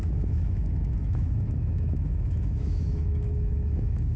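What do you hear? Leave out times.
Cabin noise of an Airbus A320 rolling along the runway after landing: a loud, steady low rumble from the wheels and engines, with a steady whine on top.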